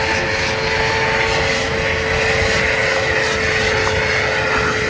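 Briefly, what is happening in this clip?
Electric 600-size scale RC helicopter (Roban HH-60 Jayhawk with a Scorpion motor) in flight: a steady whine from the motor and rotors over a rushing noise.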